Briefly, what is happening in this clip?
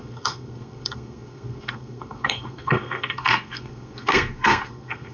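Plastic and metal clicks and taps of the Minisforum M1 Pro mini PC's bottom cover being fitted back onto the case.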